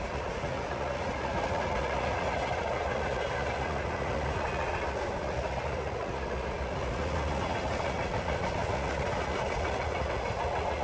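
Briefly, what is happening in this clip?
VL10U electric locomotive hauling a container freight train past at speed.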